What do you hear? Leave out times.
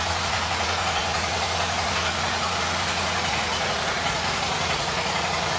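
A 2014 Harley-Davidson Heritage Softail Classic's air-cooled Twin Cam V-twin idles steadily through aftermarket exhaust pipes.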